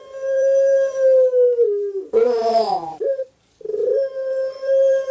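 A puter pelung, a Barbary (ringed turtle) dove, singing its long coo. There are two long, steady, drawn-out notes of about two seconds each, with a short, rough note falling in pitch between them about two and a half seconds in.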